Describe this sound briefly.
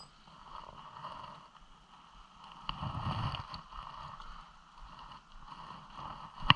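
Steady rush of water at a river dam.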